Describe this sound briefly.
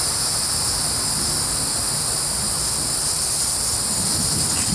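Evening insect chorus: crickets and other insects shrilling steadily in several high bands, over a low rumble.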